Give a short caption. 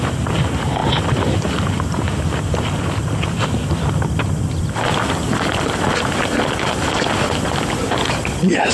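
Footsteps of a person walking on wooden decking, a run of irregular light knocks and scuffs.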